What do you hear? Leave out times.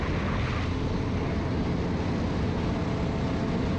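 Steady wind rush and engine noise of a dual-sport motorcycle riding at highway speed.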